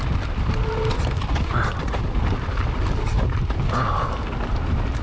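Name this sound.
mountain bike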